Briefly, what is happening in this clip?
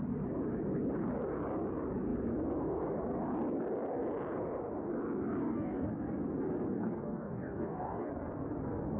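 Mitsubishi F-2 fighter jet in a display pass.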